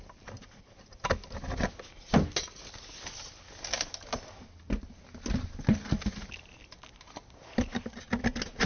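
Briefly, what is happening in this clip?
Irregular clicks, knocks and scrapes of gloved hands working on a minivan's wheel and tire during a tire change.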